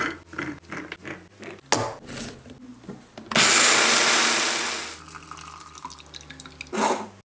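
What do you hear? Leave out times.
Ripe pomegranate being pulled apart by hand, the rind cracking and arils tearing loose, with short clicks and crackles as arils drop into a plastic blender jar.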